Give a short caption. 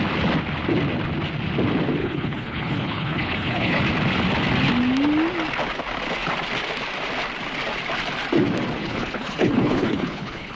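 A loud, steady rushing and rumbling noise like a storm.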